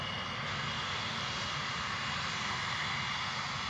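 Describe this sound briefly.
Airbus A330-300 freighter's twin jet engines at taxi power as it rolls close by: a steady rushing noise over a low rumble.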